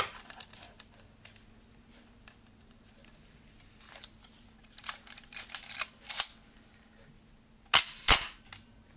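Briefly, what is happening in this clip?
Mechanical clicks and clacks from handling a Kowaflex Model E camera as the lens is turned off and remounted and the back cover is opened. Scattered sharp clicks.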